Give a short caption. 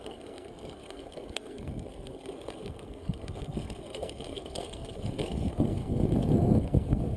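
Mountain bike riding over a rough dirt road: steady tyre rumble with light rattling clicks from the bike.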